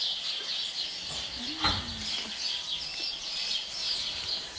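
Many small birds chirping continuously, a dense high twittering throughout. A single sharp thump about two seconds in is the loudest sound.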